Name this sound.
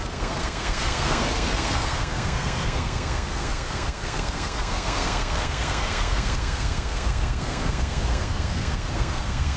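ocean waves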